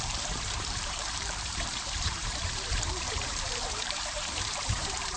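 Tiered garden fountain running: water spilling from its upper bowl and splashing steadily into the stone basin below.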